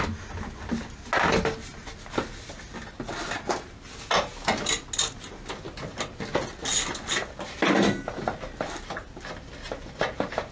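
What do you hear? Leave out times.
Irregular clicks, clinks and knocks of hand tools and engine parts being handled in a car's engine bay, with a few sharper knocks among them.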